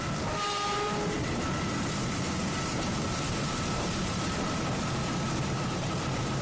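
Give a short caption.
Passenger train running along, heard from inside a carriage: a loud steady rumble and rush with a faint steady whine.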